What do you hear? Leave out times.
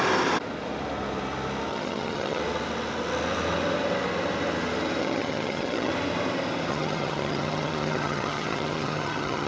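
Kubota tractor's diesel engine running steadily under load as it pulls a rotary tiller through wet paddy mud.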